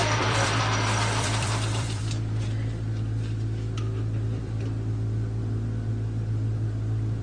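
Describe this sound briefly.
Metal lathe running, turning down a small metal pin: a steady whine with the hiss of the cut.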